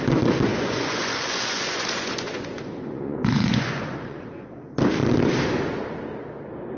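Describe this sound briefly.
Multi-shot fireworks cake firing.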